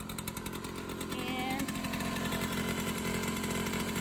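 Two-stroke engine of a 1967 Hercules Saxonette Supermatic 222 TS moped running steadily on its stand, a fast even buzz, slightly louder from about two seconds in.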